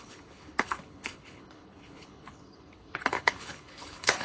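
Metal tongs clicking and scraping against a disposable aluminium foil pan as sauce-coated pork ribs are tossed. Scattered light taps, a couple about half a second in, then a quick run of them after about three seconds.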